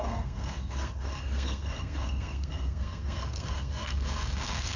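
Dry fallen leaves and twigs rustling and crunching underfoot: irregular crackles and scrapes over a steady low rumble.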